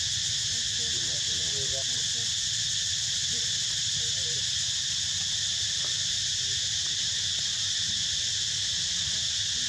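Insects droning in a steady, high, continuous chorus, over a low rumble underneath.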